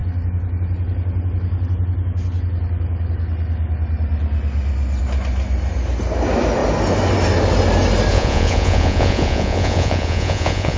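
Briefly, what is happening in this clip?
A diesel locomotive hauling a passenger train approaches with a steady deep diesel engine drone, slowly growing louder, mixed with a farm tractor's engine.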